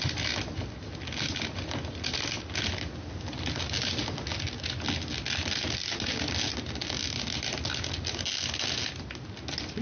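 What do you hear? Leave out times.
Handling noise from a large plastic action figure: irregular clicks, taps and rubbing of hard plastic and soft rubbery parts as a piece is worked and pushed to plug it back into place.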